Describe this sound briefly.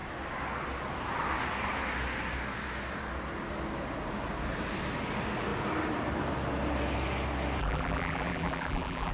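Road traffic.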